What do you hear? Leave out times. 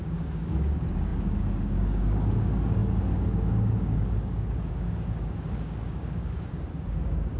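Cruise boat's engine running steadily, with sea water sloshing and splashing around the hull.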